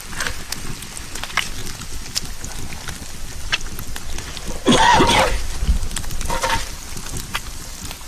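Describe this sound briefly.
Eggs sizzling in grease in a cast iron skillet, a steady fine crackle, with a spatula working in the pan.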